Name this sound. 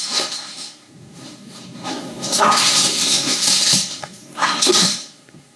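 dog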